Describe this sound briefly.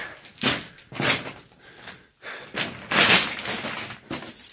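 Footsteps crunching and scraping over loose broken rock, stones clattering and shifting underfoot.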